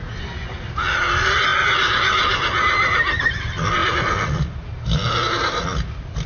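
Horse whinnying loudly: one long whinny starting about half a second in, then a second, shorter whinny about four and a half seconds in.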